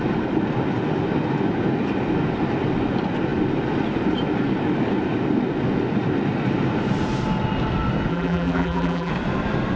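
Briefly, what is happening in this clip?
Passenger train running on the rails, heard from an open carriage window: a steady wheel-on-rail rumble with some clickety-clack over the pointwork.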